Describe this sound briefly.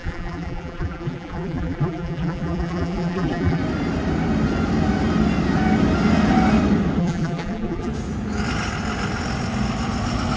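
Highway traffic with heavy trucks driving past, a steady rumble of engines and tyres that swells and fades as vehicles go by.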